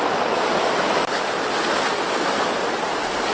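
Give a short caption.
River water rushing over a rocky cascade.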